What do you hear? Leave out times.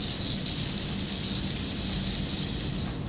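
Rain stick tilted slowly.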